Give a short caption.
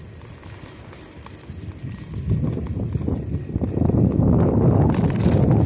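Wind buffeting the microphone of a camera riding on a moving bicycle, with tyre rumble on a paved bike lane.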